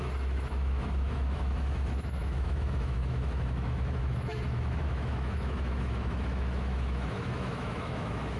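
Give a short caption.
Busy road traffic.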